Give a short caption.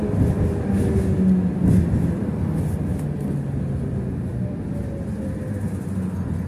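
BKM 60102 tram heard from inside: low rumble of wheels on rails, with a faint whine from the drive that slides down in pitch. It grows steadily quieter as the tram slows.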